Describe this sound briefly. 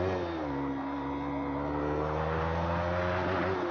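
KTM RC 200's single-cylinder engine running through an aftermarket exhaust on the move, accelerating through the gears.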